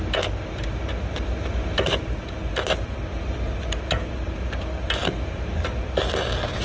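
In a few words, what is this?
welding arc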